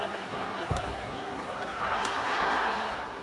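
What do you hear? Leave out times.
Badminton rally.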